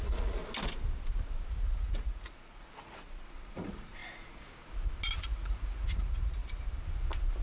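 Low wind rumble on the microphone that rises and falls in gusts, with scattered clicks and knocks of gear being handled at the back of a ute canopy. Near the end comes a quick cluster of sharp metallic clicks that ring briefly.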